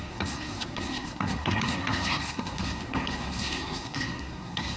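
Chalk writing on a chalkboard: a run of irregular sharp taps and short scratches as letters are formed.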